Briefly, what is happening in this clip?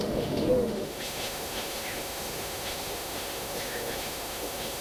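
Small songbirds chirping and calling.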